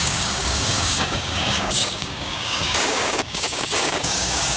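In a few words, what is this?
gas torch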